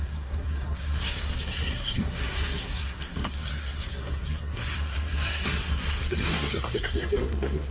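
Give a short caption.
Antifreeze concentrate poured from a plastic jug into a coolant reservoir, trickling and dripping, over a steady low hum. The reservoir is being topped up because the auxiliary cooling system was found dry.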